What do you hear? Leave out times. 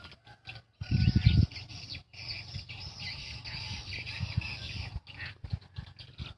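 Swiftlets twittering at a swiftlet house.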